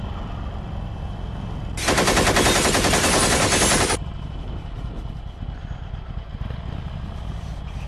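Harley-Davidson Sportster 883's air-cooled V-twin running under way with wind rush, the sound steady and low. About one and a half seconds in it breaks into a loud, rapid train of exhaust pulses for about two seconds, then drops back to the steady run.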